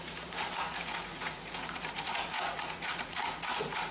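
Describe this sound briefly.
Cats playing on a carpeted cat tree.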